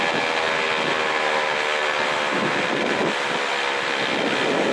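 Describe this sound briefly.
ASC T-135 electromechanical warning siren winding down, its tone falling steadily in pitch.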